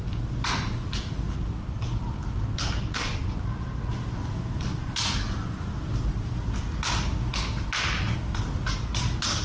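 Irregular sharp slaps and taps of hands and forearms meeting as two people trade parries in a knife-flow drill, coming quicker in the second half, over a low steady room hum.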